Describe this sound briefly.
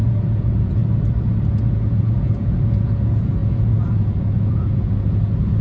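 Steady cabin noise inside an Embraer 175 airliner on approach: the low roar of its GE CF34 turbofans and the airflow, with a faint whine that wavers slightly in pitch for a while.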